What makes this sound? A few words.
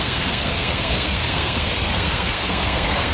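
fountain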